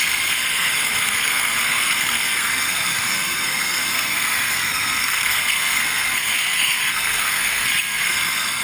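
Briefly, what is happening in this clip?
Rushing wind of freefall skydiving buffeting a helmet-mounted camera's microphone, a loud steady rush.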